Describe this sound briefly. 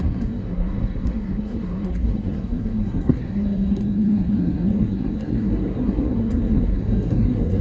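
An airliner's jet engines heard from inside the cabin, spooling up to takeoff thrust.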